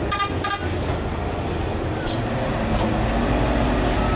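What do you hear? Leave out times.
Hino truck's diesel engine running as the truck comes down a steep descent, growing louder as it approaches.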